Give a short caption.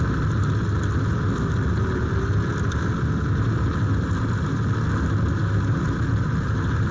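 David Brown 880 tractor converted to electric drive, running along with its PTO-driven slasher mower spinning and cutting grass: a steady, loud mechanical hum.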